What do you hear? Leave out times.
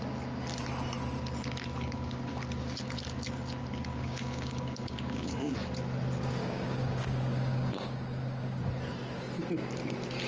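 A person chewing a bite of mozzarella string cheese close to the microphone: soft, wet mouth clicks and smacks scattered throughout.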